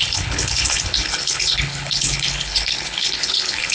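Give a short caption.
Mushroom pakoda batter deep-frying in hot oil in a steel kadai: a dense, continuous sizzle of many small crackles as the oil bubbles around the freshly dropped pieces.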